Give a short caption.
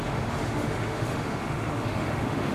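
Wind buffeting the camera's microphone: a steady low rumble with no breaks.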